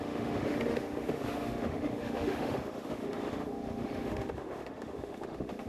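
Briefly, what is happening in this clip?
A boat's engine running steadily.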